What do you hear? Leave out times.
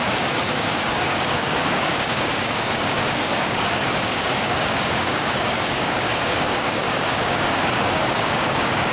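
Torrential rain pouring down, a steady, even rush of noise that does not let up.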